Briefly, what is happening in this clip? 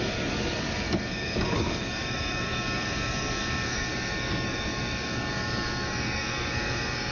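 Contactor in an old Trane TEC electric air handler buzzing steadily, a loud mains buzz with many overtones, which the technician judges to be just a noisy contactor rather than a faulty one. A few short clicks and brief whirs of tool handling come over it.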